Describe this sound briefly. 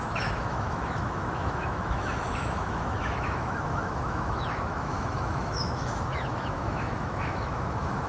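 Steady background hiss with short bird calls scattered through it, typical of woodland ambience.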